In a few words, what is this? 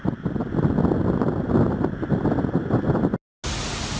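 wind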